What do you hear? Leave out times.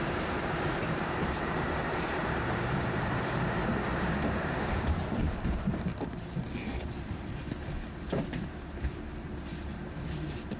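Cabin noise of a KAMAZ-6282 electric bus on the move: a steady low rumble with scattered rattles and clicks.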